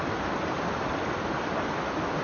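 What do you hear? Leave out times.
Shallow river flowing and rippling over a stony bed: a steady, even rush of water.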